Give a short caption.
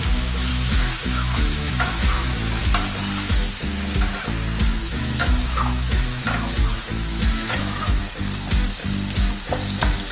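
Whole shrimp sizzling in hot oil in a nonstick pan while being stirred and tossed, with the spatula clicking and scraping against the pan.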